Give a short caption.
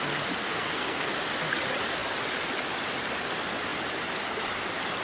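Hot-spring water pouring from small rock cascades into a thermal pool.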